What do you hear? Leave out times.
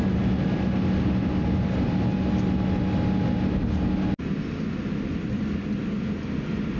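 Airliner cabin noise during takeoff in an Airbus A350-900: Rolls-Royce Trent XWB engines at takeoff power with a heavy low rumble from the runway roll.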